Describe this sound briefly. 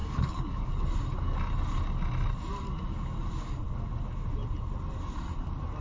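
Fishing boat's engine running steadily.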